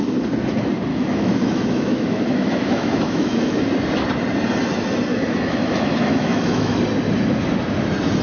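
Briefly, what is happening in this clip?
Double-stack intermodal container train rolling past close by: a steady, loud rumble and clatter of steel wheels on the rails.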